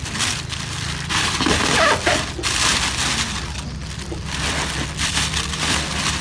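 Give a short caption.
Clear plastic bag crinkling and rustling as it is handled and filled with washed leafy greens, in irregular crackles.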